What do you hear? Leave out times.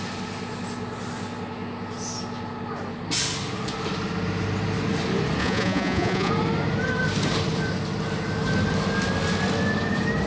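Inside a Van Hool NewA309 city bus, its MAN D0836 diesel engine idles steadily.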